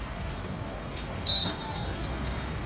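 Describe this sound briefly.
Sounds of an outdoor basketball game: the ball bouncing on the hard court and sneakers giving short squeaks, over a steady low hum.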